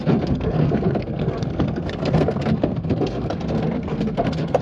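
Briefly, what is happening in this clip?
Heavy rain of very large raindrops, not hail, falling in a dense steady patter of drops hitting close by.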